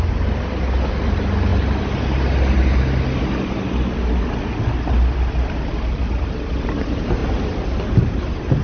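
Town street traffic: cars running past under a steady low rumble.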